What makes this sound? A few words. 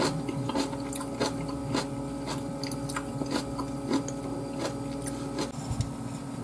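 chewing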